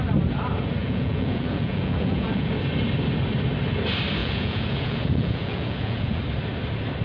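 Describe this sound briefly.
Passenger train running at speed, heard from a coach's open door: a steady rumble of wheels on the rails with wind rush.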